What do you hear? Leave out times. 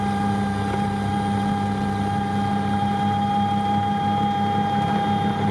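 CAT wheel loader with a Contant snowblower attachment running steadily, its augers chewing into a snowbank and throwing snow.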